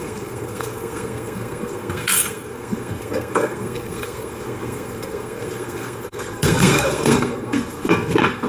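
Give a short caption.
Crab legs and a lobster tail knocking against the rim and sides of a large metal stockpot as they are put into the broth.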